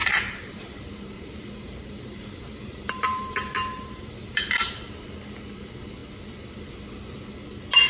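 Small spice dishes clinking and tapping against the rim of a glass mixing bowl as spices are tipped in: a few sharp clinks in clusters near the start, around the middle, and about seven and a half seconds in, one of them ringing briefly.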